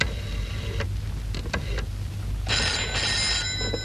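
A few sharp clicks, then a desk telephone's bell ringing for about a second in the second half: an incoming call.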